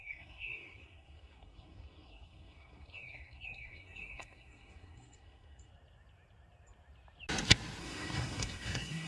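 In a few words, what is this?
birds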